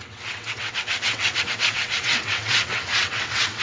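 Bamboo-sheathed printmaking baren rubbed in quick, even strokes over paper laid on an inked gel printing plate, a scratchy rustle that builds up over the first second and then goes on steadily at several strokes a second. This is the burnishing that pulls the monoprint off the plate.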